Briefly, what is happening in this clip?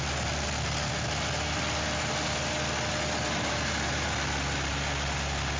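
Mini wheel skid-steer loader's engine running steadily.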